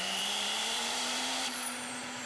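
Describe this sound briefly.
Dodge Ram Cummins diesel pickup making a full-throttle pull on a chassis dyno.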